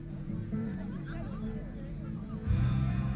Taipei EXPO Park - Taiwan rock band Fair
27 October 2012, 16:37